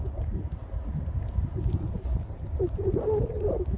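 Low, irregular rumble of wind buffeting the phone's microphone while moving across snow, with a short wavering hum about three seconds in.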